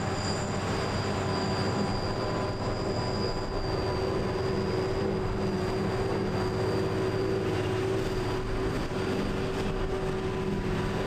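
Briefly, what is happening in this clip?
John Deere 6950 self-propelled forage harvester chopping grass for silage, with the tractor running alongside it. The machinery runs steadily with a high-pitched whine over the engine noise, and the whine drops out now and then.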